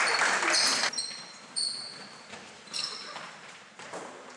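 Basketball shoes squeaking on the gym floor during play: several short, high squeaks. The first second is louder, busy court noise with voices.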